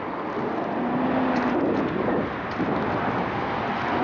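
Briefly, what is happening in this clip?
City street ambience.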